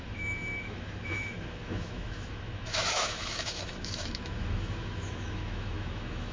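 A vehicle's reversing alarm beeping, about one beep a second, three beeps before it stops, over a low engine rumble. A short loud hiss about two and a half seconds in.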